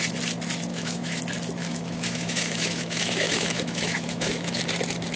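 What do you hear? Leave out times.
Paper crinkling and rustling as a sheet is handled, folded and smoothed over a baking sheet, with irregular crackles throughout. A steady low hum runs underneath.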